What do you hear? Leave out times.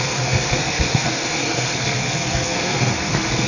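A machine motor runs with a steady low hum.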